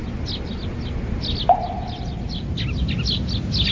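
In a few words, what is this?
birds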